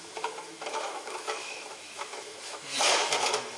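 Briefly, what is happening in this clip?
A camcorder's zoom motor whirring in two stretches as the lens zooms in.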